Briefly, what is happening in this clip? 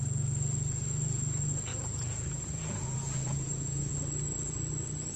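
A steady low hum with a thin, unbroken high whine over it.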